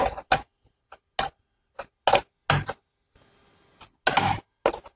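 Flat stamped steel spanner clicking against a nut and the metal steering rod as it is seated on the nut and turned to lock it tight: a dozen or so sharp, irregular clicks, some in quick pairs.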